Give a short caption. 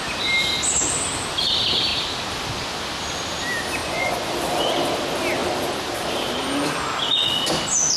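Garden birds chirping over steady outdoor background noise.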